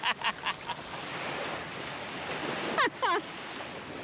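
Small waves washing up and lapping on a sand beach, with wind on the microphone. A run of short high chirps sounds in the first second, and two falling calls come about three seconds in.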